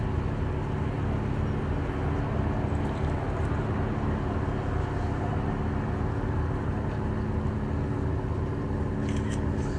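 An engine running steadily at constant speed: a low, even droning hum with no change in pitch. A few faint clicks come near the end.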